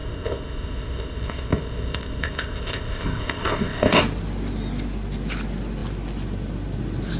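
A handful of faint clicks and taps of hands handling small parts and heat shrink tubing on a cutting mat, bunched between about one and a half and four seconds in, the loudest near the end of that run; the rest is a faint steady hum.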